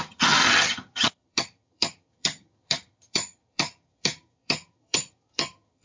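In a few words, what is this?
hammer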